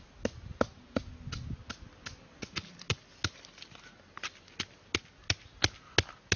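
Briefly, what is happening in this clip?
Wooden pestle pounding red chillies in a coconut-shell bowl.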